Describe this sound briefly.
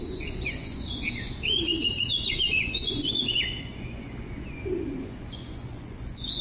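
Several songbirds singing in overlapping high chirps and trills.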